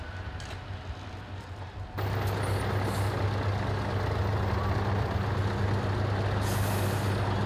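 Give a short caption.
Diesel truck engines running.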